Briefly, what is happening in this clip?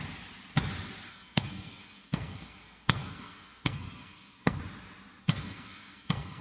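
Basketball dribbled steadily on a floating-design hardwood sports floor.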